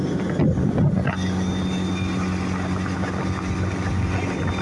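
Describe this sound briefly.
Motorboat engine running at a steady speed, a constant low hum.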